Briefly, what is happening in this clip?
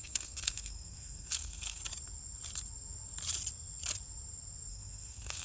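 Steady high insect trill.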